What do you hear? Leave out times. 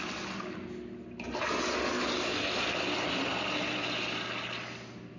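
American Standard Madera toilet flushing.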